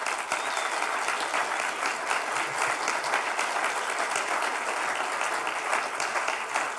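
Audience applauding: many people clapping together at a steady, even level.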